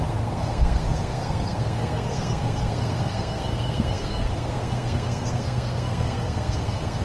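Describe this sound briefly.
Small birds chirping in short high calls over a low steady hum.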